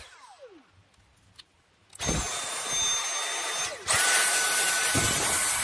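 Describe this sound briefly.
Dyson V7/V8 cordless stick vacuum running in two trigger bursts, with a steady high whistle from its motor. Each burst ends with a falling whine as the motor spins down.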